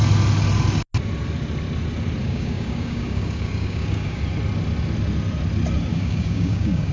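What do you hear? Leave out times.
Kia Sportage engine idling steadily, loud from the open engine bay.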